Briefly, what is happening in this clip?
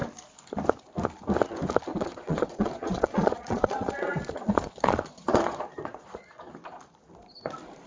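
A dog barking repeatedly, shut in a kennel, amid many short knocks and clatters.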